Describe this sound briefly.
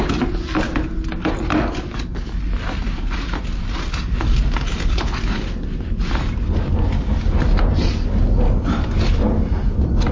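Irregular scraping and knocking as a high-pressure drain-jetting hose is pulled back by hand through the pipe, with the water pressure off. A steady low rumble runs underneath.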